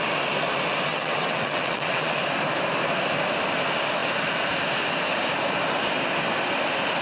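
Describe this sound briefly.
Airbus A320's jet engines running at taxi idle as the airliner taxis. A steady rush of air with a high whine held level and a low hum underneath, unchanging throughout.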